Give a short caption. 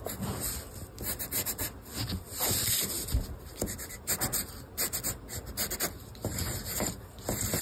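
A crayon scratching across paper in quick drawing strokes, with now and then a sharper scrape.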